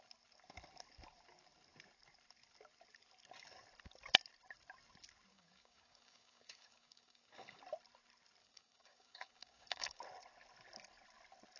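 Water moving around a camera held underwater, with scattered clicks and knocks. The sharpest click comes about four and a half seconds in and another cluster about nine and a half seconds in.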